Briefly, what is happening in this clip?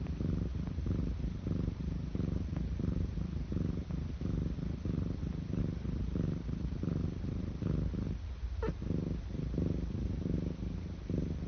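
Calico cat purring softly and steadily while dozing: a faint, low, evenly pulsing rumble.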